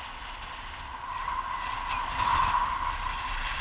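Wind rushing over an action camera's microphone during a tandem paraglider flight, growing louder about halfway through.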